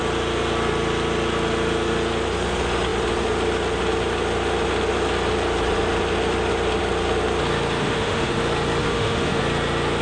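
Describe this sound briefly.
TimberKing 1220 bandsaw mill running steadily, its engine turning at a constant speed while the band blade saws through a mesquite log.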